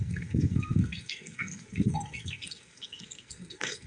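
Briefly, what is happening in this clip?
Rain dripping and pattering in irregular drops.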